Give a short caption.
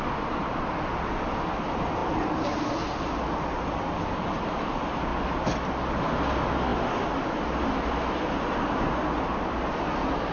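Continuous traffic noise from cars and vans passing on a busy multi-lane city street.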